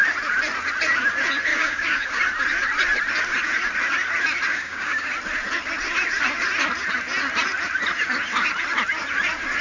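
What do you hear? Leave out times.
A large flock of domestic ducks quacking and chattering together, many overlapping calls in a steady, continuous din.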